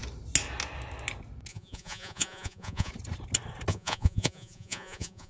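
Irregular light clicks and taps of hard plastic parts being handled and pressed together: a Jeep Grand Cherokee's white shifter indicator housing and its black console bezel.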